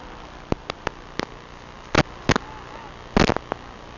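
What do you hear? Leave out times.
Steady static hiss with irregular sharp crackles and pops, the sound of an analog FPV video link's audio channel as recorded from a 210-size racing quadcopter.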